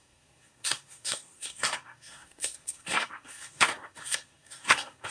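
Pages of a thick book being leafed through by hand: a string of short papery flicks and rustles, about two a second, as the pages are turned one after another.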